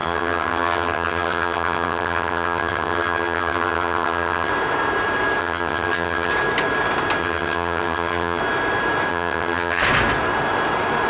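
A few light metallic clicks and clinks as steel brackets and tubing of a go-kart frame are handled, over steady background noise with a faint high steady tone; a louder, brief clatter comes about nine and a half seconds in.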